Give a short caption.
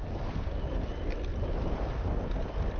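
Strong headwind buffeting the microphone on a moving recumbent e-trike: a loud, steady, low rumble.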